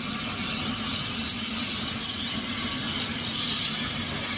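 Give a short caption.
Steam tank locomotive hissing steam.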